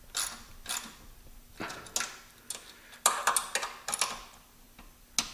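Ratchet wrench clicking in short, irregular strokes, a few clicks at a time, while tightening the bolts of a caster camber plate to lock in the newly set caster.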